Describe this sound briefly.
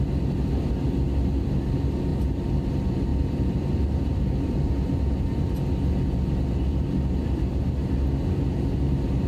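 Airbus A320neo cabin noise during the climb, heard from a window seat beside the wing: the steady rush and drone of its Pratt & Whitney PW1100G geared turbofan engines and the airflow, with a low hum and a faint thin whine running through it.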